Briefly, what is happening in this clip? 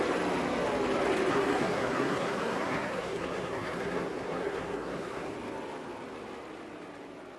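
Stock car engines running at speed on an oval, their pitch dropping repeatedly as cars pass, the sound fading out gradually.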